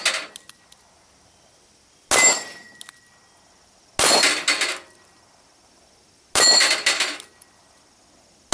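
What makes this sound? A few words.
pistol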